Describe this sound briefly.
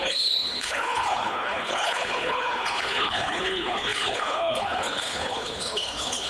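Basketball game in a gym: a basketball bouncing on the hardwood court, with the voices of players and spectators echoing in the hall.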